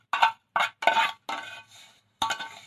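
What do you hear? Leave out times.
Steel spoon clinking and scraping against a dish while fried vermicelli is spread out, about nine sharp metallic clinks, each ringing briefly.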